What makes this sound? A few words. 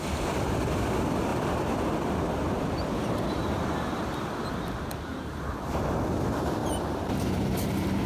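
ocean waves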